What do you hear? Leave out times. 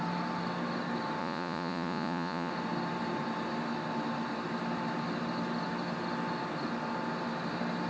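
JR Kyushu 415 series electric trains standing powered up, their onboard auxiliary equipment giving a steady hum with several held tones.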